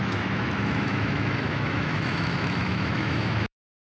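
Traffic: car and motorbike engines running and idling in a steady noisy hum. It cuts off abruptly to silence about three and a half seconds in.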